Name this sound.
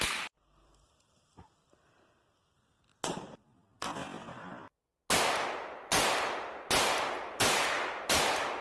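gunshot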